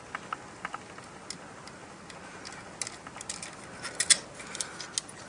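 Small clicks and ticks of fingers handling tiny standoffs, screws and nuts against a Raspberry Pi circuit board. Scattered light clicks at first, busier and louder from about two and a half seconds in, the loudest couple of clicks about four seconds in.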